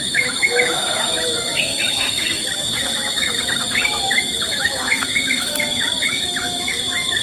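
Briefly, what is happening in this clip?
Morning bird chorus: many small birds chattering in quick, overlapping chirps, over a steady high-pitched trilling of insects.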